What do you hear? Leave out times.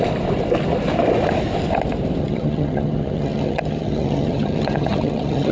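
Steady low rumbling noise of wind on the microphone and water at the bank.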